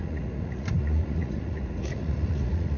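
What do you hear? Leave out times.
Steady low rumble of a car driving slowly, with a few light clicks and knocks.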